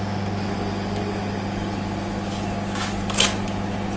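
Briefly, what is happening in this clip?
Steady electrical mains hum from the repair bench.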